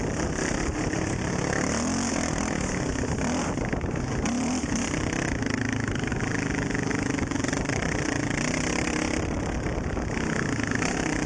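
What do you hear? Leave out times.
Honda TRX700XX ATV's single-cylinder four-stroke engine running continuously on a dirt trail, its pitch rising and falling as the throttle is worked.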